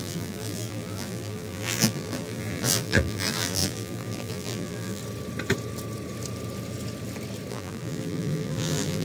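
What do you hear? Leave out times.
Straw broom slapping and brushing against a tent's canvas wall to knock off snow, a quick run of sharp slaps over a steady low background rumble.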